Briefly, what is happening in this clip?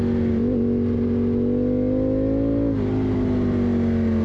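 KTM 890 Duke R's parallel-twin engine, fitted with an Akrapovič exhaust, pulling on the road.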